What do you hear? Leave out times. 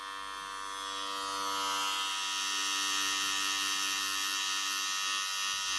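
Electric hair clippers running steadily while cutting a buzz cut.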